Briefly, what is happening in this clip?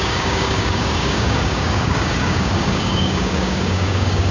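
Traffic driving through a flooded underpass: a steady wash of engine noise and tyres hissing and splashing through standing water.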